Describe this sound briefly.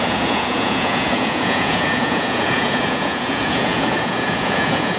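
Long freight train passing at high speed, its wheels clattering rhythmically over the rail joints above a steady rumble.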